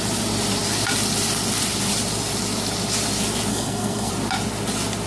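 Thin-sliced beef sizzling in hot butter in a skillet as it is pulled apart and stirred with a slotted spatula. Two sharp clicks, about a second in and again near the end.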